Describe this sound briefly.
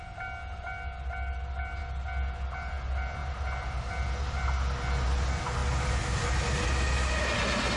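A JR Freight EF210 electric locomotive (EF210-146) hauling a container freight train approaches with a swelling rumble while the level crossing's warning bell rings.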